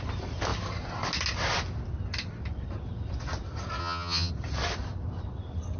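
Aerosol spray paint can hissing in several short bursts during a paint touch-up, the longest and loudest about a second in, over a steady low hum.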